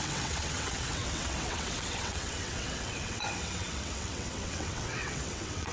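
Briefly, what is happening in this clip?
Water poured in a stream into a hot curd curry in a kadai, a steady hiss of pouring and sizzling.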